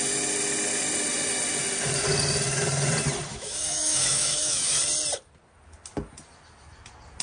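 Cordless drill boring into a beef leg bone with a long twist bit. The motor whines steadily, grows louder under load one and a half to two and a half seconds in, wavers in pitch, then stops suddenly about five seconds in. A few light knocks follow.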